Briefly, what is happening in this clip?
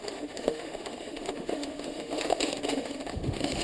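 Mountain bike riding over loose volcanic rock and gravel, heard from a handlebar camera: tyres crunching and the bike rattling.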